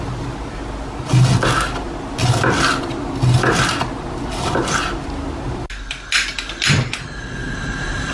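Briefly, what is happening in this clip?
Chef's knife chopping broccoli florets on a wooden cutting board.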